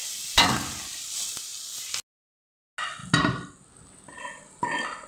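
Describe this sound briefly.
Sheep's liver, heart, lungs and spleen with green chilies sizzling in a metal frying pan, stirred with a metal slotted spoon.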